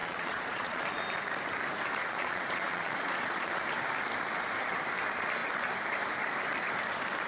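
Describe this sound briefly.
Large football stadium crowd applauding steadily in tribute before kick-off: thousands of hands clapping into a dense, unbroken crackle.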